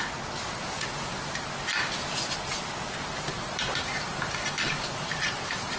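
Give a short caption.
Scattered light clicks and taps from a finned heatsink and circuit board being handled and turned over.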